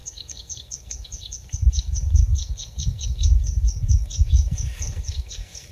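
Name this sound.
bird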